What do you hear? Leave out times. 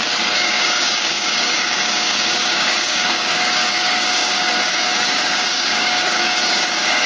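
HH-65 Dolphin twin-turbine helicopter running on the ground with its rotors turning, a steady whine with a constant high-pitched tone over the rotor noise.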